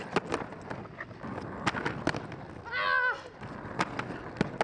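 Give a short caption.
Skateboard: several sharp board clacks and impacts.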